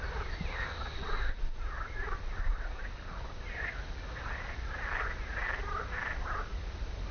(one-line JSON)
{"title": "Richard Jungweg, Rotsterhaule, Nederland - geese and frogs in Easterskar", "date": "2019-08-20 20:10:00", "description": "Easterskar is a protected nature area goverened by it Fryske Gea", "latitude": "52.91", "longitude": "5.88", "altitude": "1", "timezone": "Europe/Amsterdam"}